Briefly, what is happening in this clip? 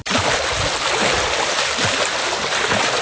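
Water splashing steadily as a swimmer swims freestyle in a pool, the arm strokes and kicks churning the surface. The sound comes in abruptly a moment in.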